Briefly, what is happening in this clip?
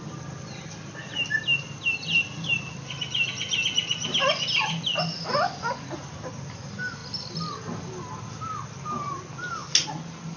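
Puppies whimpering and yipping as they tussle: many short, high squeaks and little rising and falling whines, coming in quick runs at times, over a steady low hum.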